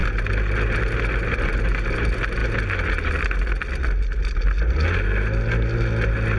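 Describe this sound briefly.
Manco Helix 150 go-kart engine heard from on board, running continuously, its pitch rising and falling several times as the throttle opens and eases off.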